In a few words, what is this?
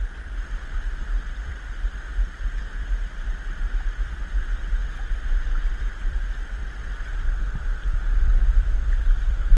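river water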